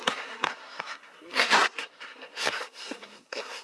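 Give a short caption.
Close rustling and handling noise against the microphone: a run of sharp crackles and knocks.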